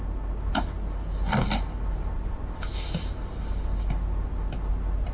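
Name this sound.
room tone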